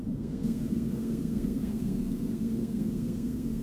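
Steady low background hum of a quiet room, with no distinct event.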